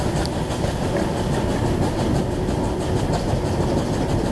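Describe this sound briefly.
Steam train hauled by Bulleid West Country class 34092 Wells, running with a fast, even rhythm of beats and wheels clattering on the rails, heard from on board the train.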